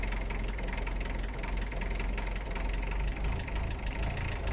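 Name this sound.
diesel engine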